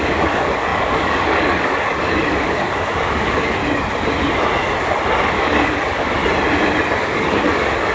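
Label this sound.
train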